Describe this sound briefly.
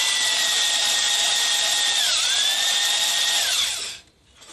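Drill driving a cylinder hone in an engine block's cylinder sleeve, honing the bore.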